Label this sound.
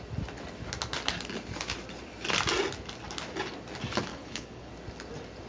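food packaging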